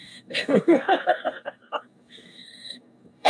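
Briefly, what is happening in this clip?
A woman laughing in a quick run of pulses.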